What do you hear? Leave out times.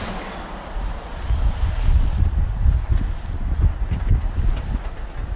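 Pickup truck engine running and revving at low speed.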